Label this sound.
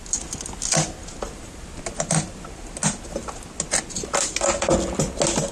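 handling clicks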